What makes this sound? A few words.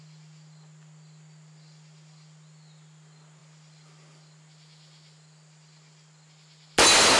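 revolver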